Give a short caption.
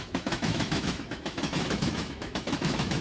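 Freight cars of a mixed freight train rolling past at close range.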